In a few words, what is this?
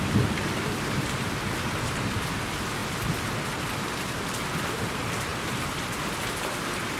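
rain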